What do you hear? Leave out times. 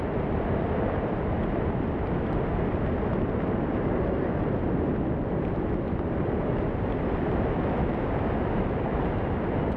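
Steady rush of wind over an action camera's microphone during a descent under a ram-air parachute canopy.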